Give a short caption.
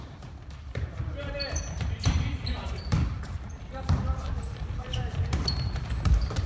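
A basketball game on a hardwood gym floor: the ball bouncing in repeated sharp knocks and sneakers squeaking in short high chirps, echoing in the large hall.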